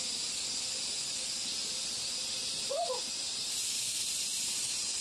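Steady high-pitched insect chorus, growing louder about three and a half seconds in, with two short two-note calls, likely a bird, about three seconds apart.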